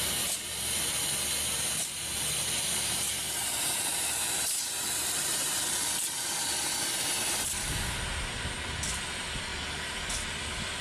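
Road-marking machine spraying paint: a loud, steady spray hiss, broken by a short pulse about every one and a half seconds.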